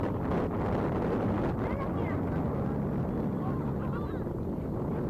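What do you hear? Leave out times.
Steady wind rumble buffeting the microphone, with faint, distant voices of players and spectators calling out across the field.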